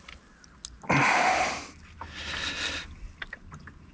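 A man's sharp, loud breath out about half a second in, followed by a softer breath a second later.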